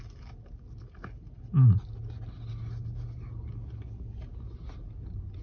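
A person chewing a bite of crispy, deep-fried breaded chicken sandwich, with faint crunching. About one and a half seconds in comes one short, loud sound that falls in pitch.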